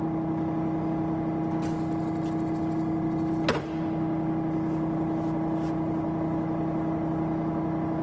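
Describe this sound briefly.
Monarch 16" x 30" geared-head engine lathe running, a steady hum of several fixed tones from its motor and headstock gearing.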